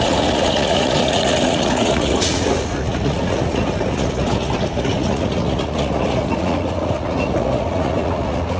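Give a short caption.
Diesel engine of a fire apparatus running steadily, a deep even drone with a fine regular throb.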